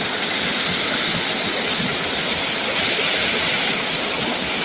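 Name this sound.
river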